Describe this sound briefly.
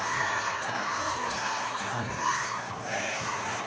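Gym crowd at a basketball game, spectators shouting and cheering over the ball being dribbled on the hardwood court.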